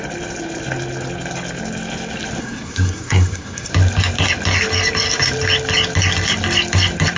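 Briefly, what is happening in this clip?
Metal spoon stirring Greek yogurt and chopped basil in a ceramic bowl, clinking and scraping against the bowl.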